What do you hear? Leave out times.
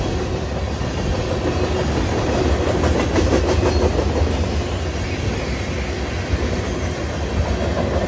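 Norfolk Southern mixed freight train of tank cars, covered hoppers and gondolas rolling past, steel wheels clicking over the rail joints over a steady low rumble.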